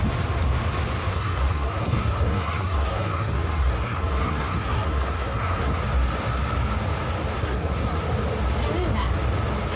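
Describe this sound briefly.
Inside a New Shuttle 1050-series rubber-tyred people-mover car standing at a station.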